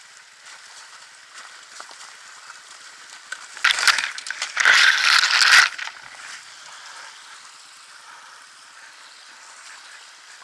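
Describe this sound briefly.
Dirt bike riding up a rocky track through running water, heard as a steady, thin hiss of water and engine through a helmet camera.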